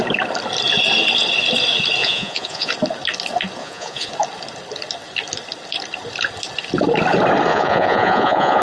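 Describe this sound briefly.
Scuba diver breathing through a regulator underwater.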